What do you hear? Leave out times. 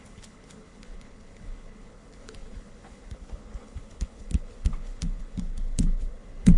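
Hands rubbing and brushing against each other right in front of a microphone.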